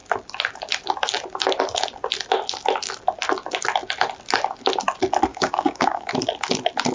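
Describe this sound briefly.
A wire whisk beating egg yolks and meringue in a glass bowl, its wires clicking rapidly against the glass.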